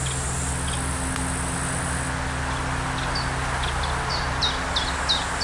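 Forest ambience: a small songbird repeating short, falling notes, a few faint ones at first and then about three a second through the second half, over a high insect buzz that stops about halfway through.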